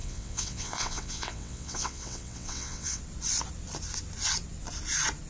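A sheet of paper crinkling and rustling in short, scattered rustles as a paper triangle is folded in half and creased by hand, with one sharp crackle a little over half a second in.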